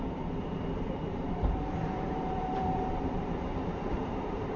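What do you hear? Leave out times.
Running noise heard inside a JR Hokkaido 733-series 3000-subseries electric multiple unit between stations.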